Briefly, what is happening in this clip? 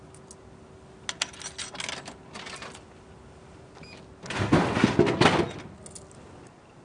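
Coins clicking and rattling into a drink vending machine's coin slot in several separate bursts.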